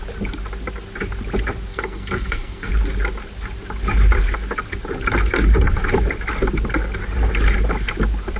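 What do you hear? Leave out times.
Sea water slapping and sloshing against a paddle ski's hull, with wind rumbling on the camera microphone and irregular knocks and clicks throughout.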